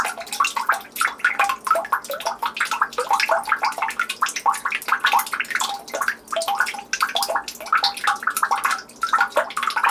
Some snow is melting in the street close to the port of Turku, drops of water are falling inside the manhole. Very close recording with the mic as close as possible.
Recorded with an ORTF setup Schoeps CCM4 x 2 on a Cinela Suspension
Recorder MixPre6 by Sound Devices
Recorded on 7th of April 2019 in Turku, Finland.
During a residency at Titanik Gallery.
GPS: 60.435320,22.237472
Turku, Finland